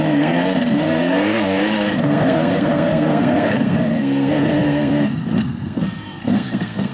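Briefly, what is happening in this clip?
KTM 300 XC-W two-stroke single-cylinder dirt bike engine with an FMF exhaust, its pitch rising and falling again and again as the throttle is worked while riding through snow.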